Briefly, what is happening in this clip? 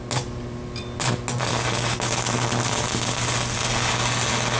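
DC stick-welding arc from a homemade microwave-oven-transformer welder burning a 1/16-inch electrode on 1/8-inch steel plate.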